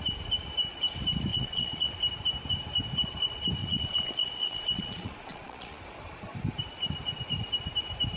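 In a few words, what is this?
wind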